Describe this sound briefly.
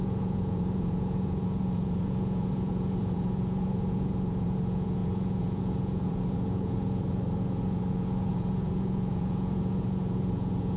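Cessna 150's four-cylinder Continental O-200 engine and two-blade propeller droning steadily at an unchanging power setting in flight, heard from inside the cockpit.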